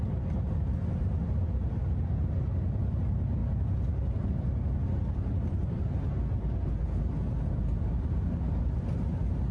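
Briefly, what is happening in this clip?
Scania R580 truck's V8 diesel engine and road noise heard inside the cab at steady motorway cruising speed: an even, unbroken low drone.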